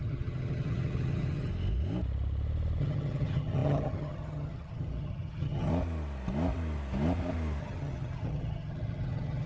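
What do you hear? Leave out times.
Porsche 911 (992) twin-turbo flat-six idling and being blipped repeatedly through its sports exhaust in Sport Plus mode, each rev rising and falling quickly.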